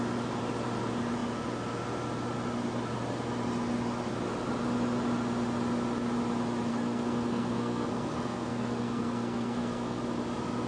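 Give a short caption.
Cabin drone of a Cessna 414 Chancellor's twin turbocharged six-cylinder piston engines and propellers in flight: a steady loud hum made of several constant tones, one of which fades in and out a few times.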